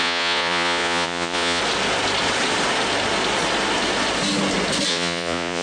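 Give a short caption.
Roasted peanuts pouring from a drum roaster's discharge chute into a stainless steel bucket.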